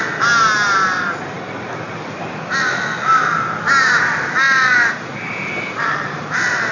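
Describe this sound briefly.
Birds calling loudly and repeatedly, each call a quick series of falling notes, in short spells with brief gaps between them.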